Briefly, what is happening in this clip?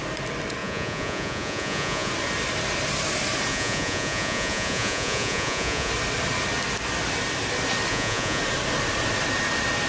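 Electric inflation blower running steadily inside an inflatable photo booth: a dense, even rush of air with a faint steady whine.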